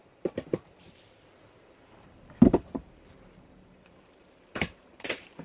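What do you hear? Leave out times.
Scattered wooden knocks and thuds of firewood logs being lifted and dropped onto a pile, about six in all.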